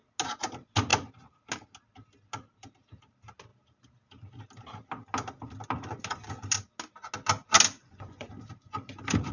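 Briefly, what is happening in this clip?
A short screwdriver turning out the screws in the freezer compartment of a one-door refrigerator, heard as runs of rapid clicking and scraping in bursts with short pauses between them.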